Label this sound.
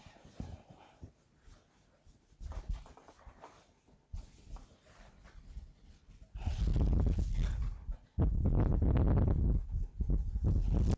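handling noise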